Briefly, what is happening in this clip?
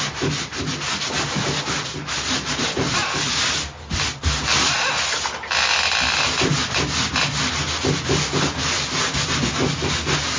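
Cloth rubbing over a chalk-painted pine cabinet panel, wiping back a blue paint wash; a steady rubbing with a couple of short pauses.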